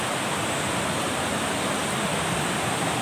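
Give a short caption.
Steady rush of a jungle river's flowing water, an even noise that does not change.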